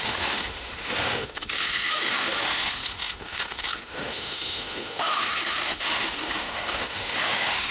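Small pea gravel poured from a plastic bag, the stones trickling and the bag crinkling, in several pours with short pauses between them.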